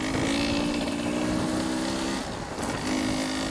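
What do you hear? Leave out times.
Beta 300 RR two-stroke enduro motorcycle being ridden along at a steady pace.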